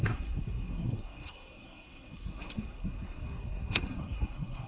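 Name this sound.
wind noise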